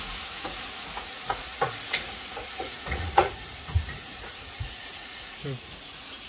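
Hot oil sizzling steadily as gulgula (sweet flour fritters) deep-fry in a pan, with scattered light clicks and taps of utensils.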